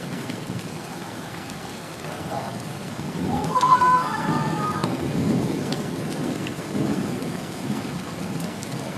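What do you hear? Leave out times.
Steady rain falling during a thunderstorm.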